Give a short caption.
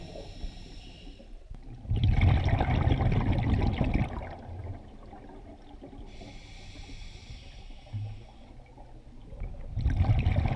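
Scuba diver breathing underwater through a regulator: a hissing inhale alternating with a loud bubbling exhale, repeated over several breaths.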